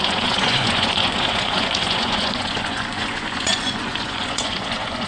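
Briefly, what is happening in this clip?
Green beans bubbling and sizzling in a kadai over a wood fire: a steady hiss.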